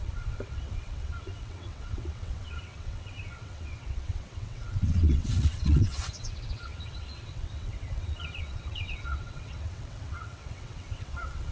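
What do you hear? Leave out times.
Wind rumbling on the microphone.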